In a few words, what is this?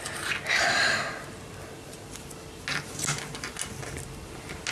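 LEGO pieces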